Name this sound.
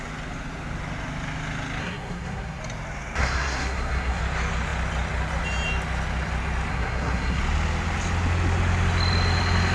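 crane engine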